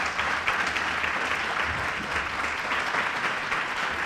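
Audience applauding steadily, a dense clapping that holds an even level throughout.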